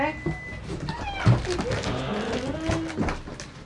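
A dog whining in several high cries that bend up and down: a rising one at the start, another about a second in, then a longer, lower wavering whine.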